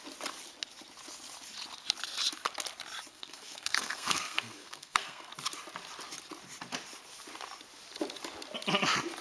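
Two Boston Terrier puppies scrambling on a hardwood floor, claws pattering and clicking, as they play-attack and mouth at a person, with louder scuffles about four seconds in and again near the end.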